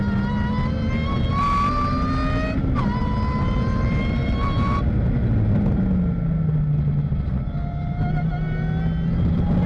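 Ariel Atom's engine at full throttle heard from on board: the pitch climbs, drops sharply about two and a half seconds in at an upshift and climbs again, then falls away about five and a half seconds in as the car slows for a corner and runs at steadier, lower revs near the end.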